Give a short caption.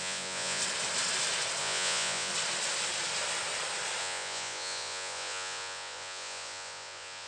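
Jet noise from an Airbus A330-300's Rolls-Royce Trent 700 engines during its landing rollout on a wet runway.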